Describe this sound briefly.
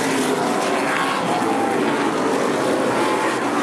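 Pack of outlaw super late model race cars with V8 engines running at racing speed, several engines heard together, their pitch rising and falling as they pass through the turns and down the straights.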